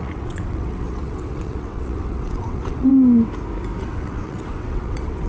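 Eating sounds: quiet chewing and faint clicks of wooden chopsticks against a ceramic plate. About two and a half seconds in comes a short, falling "mm" hum from the eater, the loudest sound.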